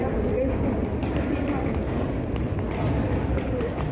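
Indistinct voices too faint to make out words, with a few light clicks.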